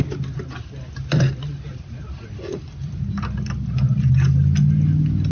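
Small clicks and taps of a copper push rod working a reed into a yew game call barrel, with one sharp click about a second in. A low hum grows in over the last two seconds.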